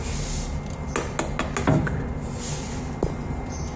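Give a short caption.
A hand stroking a tabby cat's fur.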